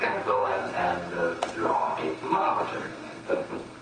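A person's voice, speech-like but with no words made out, on a muffled old film soundtrack, with a single sharp click about one and a half seconds in.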